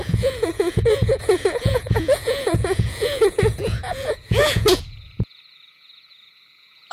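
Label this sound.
woman screaming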